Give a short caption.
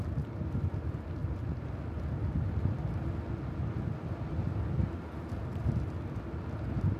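Wind buffeting the microphone of a camera on a moving bicycle: a low, uneven rumble that swells and falls back.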